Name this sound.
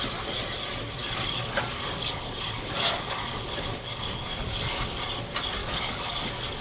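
steam locomotive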